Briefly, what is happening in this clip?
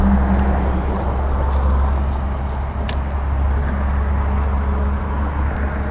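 Steady low rumble of road traffic on the bridge overhead.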